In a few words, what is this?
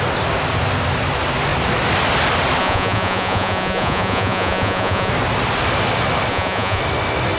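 ambient soundtrack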